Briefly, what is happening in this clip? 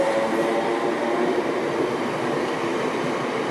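London Overground Class 321 electric multiple unit moving past along the platform close by.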